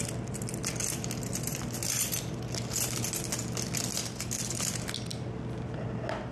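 Metal keys on a keyring jingling and clinking in a quick, irregular run, then a few light clicks as a key is put to the seal sticker of a small cardboard box.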